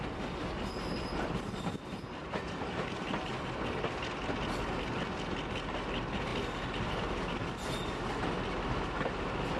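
Class 35 Hymek diesel-hydraulic locomotive D7076 running slowly alongside a platform, heard from beside its cab: a steady mix of engine and wheels on the rails, with brief high wheel squeals a few times.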